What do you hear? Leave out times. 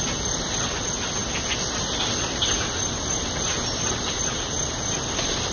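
Steady, high-pitched drone of insects chorusing in the trees, with a few faint short sounds breaking in.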